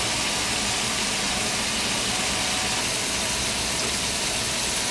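Thick ground-beef burger patties frying on a hot electric griddle plate: a steady sizzle of fat bubbling and spitting around them.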